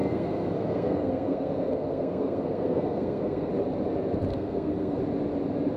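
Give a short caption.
Steady cockpit noise of a TBM 850 single-engine turboprop rolling out on the runway after landing.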